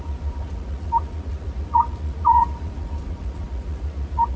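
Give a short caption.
Oriental scops owl calling at night.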